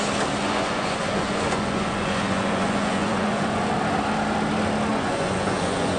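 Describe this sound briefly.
Volvo EC950F excavator's diesel engine running steadily under load with a constant drone while it digs and loads articulated dump trucks.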